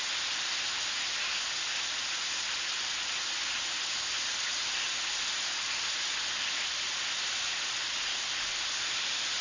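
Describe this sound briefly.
Cooking sizzle on a stove: a steady, even hiss, with no single pops standing out.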